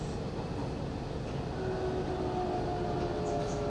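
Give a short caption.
Hanshin 5500 series electric train running, heard from the driver's cab.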